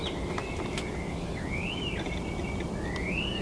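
Birds calling faintly in the background: a quick run of short falling chirps near the start, then two slurred whistles that rise and fall, about a second and a half apart.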